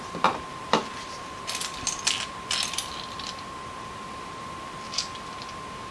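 Loose plastic Lego pieces clicking and clattering as fingers sort through a pile of them on a cutting mat: a few sharp clicks in the first second, a rattling run of clicks around two to three seconds in, and one more click about five seconds in. A faint steady tone sits underneath.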